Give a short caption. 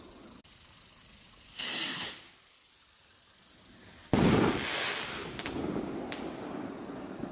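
Firework rockets from a Pyro Mafia Mobsters crate, fired one at a time.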